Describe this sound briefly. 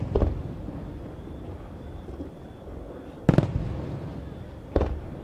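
Aerial fireworks going off in sharp booms.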